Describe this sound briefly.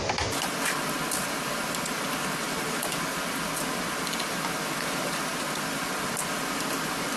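Scattered light clicks and taps of a precision screwdriver and small screws being handled on the lid of an Intel NUC mini PC, over a steady hiss.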